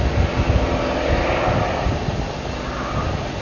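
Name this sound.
wind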